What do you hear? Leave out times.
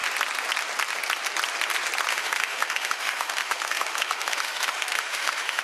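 Audience applauding steadily, many hands clapping in a dense, unbroken patter.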